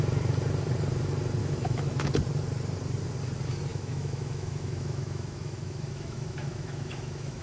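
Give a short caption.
A passing motor vehicle's engine, a steady low hum that fades away as it drives off.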